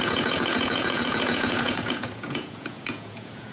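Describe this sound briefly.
Domestic sewing machine stitching: a few clicks.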